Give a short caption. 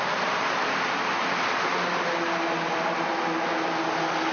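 Steady freeway traffic noise: a continuous wash of cars and trucks passing at speed, with faint wavering engine and tyre tones through it.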